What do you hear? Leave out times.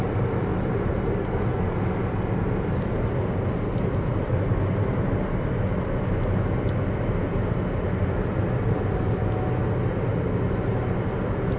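Steady, low road and tyre noise inside the cabin of a Tesla Model S P85D, an electric car with no engine note, cruising at about 47 mph.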